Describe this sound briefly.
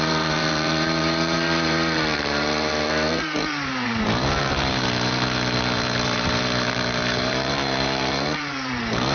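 Two-stroke chainsaw running at high speed while cutting into larch wood. The engine pitch sags each time the chain bites in and climbs again as it frees up, many times over, with a few brief breaks.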